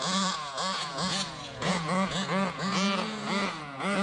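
Large-scale RC trucks' big-bore two-stroke gas engines run at full throttle with repeated throttle blips. More than one engine can be heard at once, each pitch rising and falling about twice a second.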